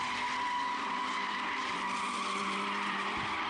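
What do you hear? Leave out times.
BMW E36 drift cars sliding sideways on tarmac, their tyres squealing in long, wavering high notes over engines revving up and down as the drivers hold the slides.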